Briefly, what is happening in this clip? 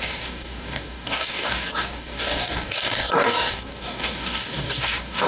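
Thick, crisp stalks of mustard greens being snapped off the head and handled on a wooden cutting board: irregular crackling snaps and rustles.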